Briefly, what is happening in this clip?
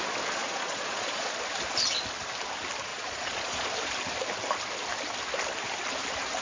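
A dense mass of catfish churning at the surface of a crowded tarpaulin pond.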